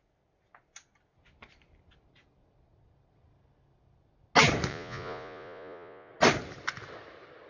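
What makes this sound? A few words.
rifle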